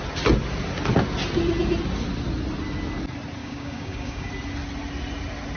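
Two sharp knocks about half a second apart, about half a second in, then a faint steady hum under a low background rumble.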